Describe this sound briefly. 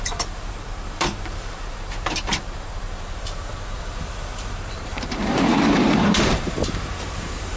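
Van door mechanisms.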